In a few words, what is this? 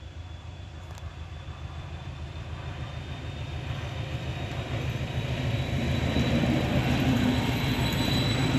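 train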